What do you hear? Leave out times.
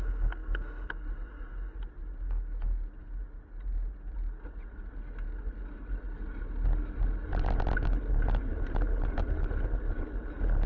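Steady road and wind rumble from a moving bicycle.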